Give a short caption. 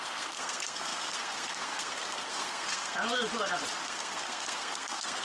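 Steady patter of rain, an even hiss dotted with many tiny drop clicks.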